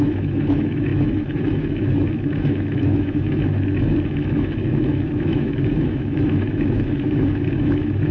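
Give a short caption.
Steady road noise of a bicycle climbing slowly: tyres rolling on tarmac and the drivetrain turning.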